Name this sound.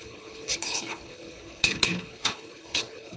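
spatula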